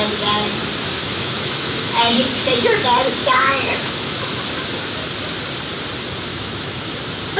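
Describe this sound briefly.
Heavy rain on a metal building's roof, a steady hiss.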